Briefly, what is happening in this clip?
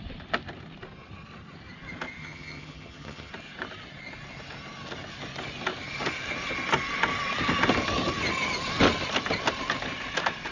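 The electric drivetrain of an Element RC Enduro Knightrunner 1/10-scale crawler whines with its 5-slot motor under load.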